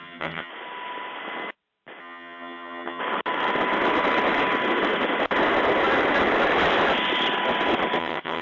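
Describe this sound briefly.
MH-60 Jayhawk helicopter engine and rotor noise heard over the crew intercom: a loud, steady roar cut off above the intercom's narrow band.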